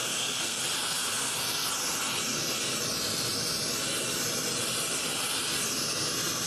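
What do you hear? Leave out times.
Large propane torch flame running steadily against a copper locomotive boiler as it is heated for silver soldering.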